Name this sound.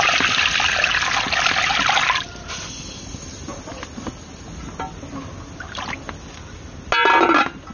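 water pouring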